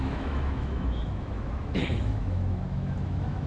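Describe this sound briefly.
Vehicle engine running close by amid city street traffic, a steady low hum.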